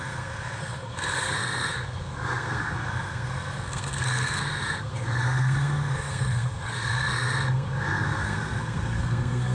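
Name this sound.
vehicle engine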